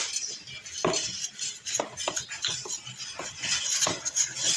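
Light irregular clicks and clinks, about a dozen scattered through, from the stand fan's motor housing, wiring and small parts being handled by hand.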